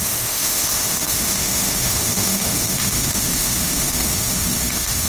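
Chopped garlic, onion, green chiles and cilantro sizzling as they fry in a pan, stirred with a spatula. The sizzle is steady, with small crackles scattered through it.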